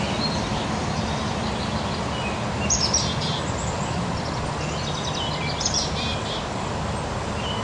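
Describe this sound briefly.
Outdoor ambience: birds chirping and trilling now and then over a steady low background rumble.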